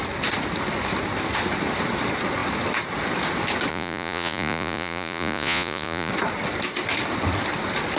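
Thunderstorm rain and wind making a steady, dense roar, with scattered sharp taps and cracks through it.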